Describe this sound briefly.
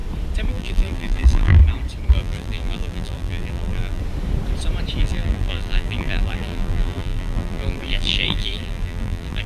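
Wind buffeting a GoPro's microphone, a steady low rumble throughout.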